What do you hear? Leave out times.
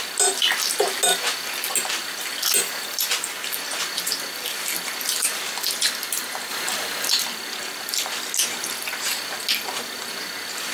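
A toddler eating bread: soft, irregular clicks and smacks of chewing and of the crust being handled, about a dozen scattered through.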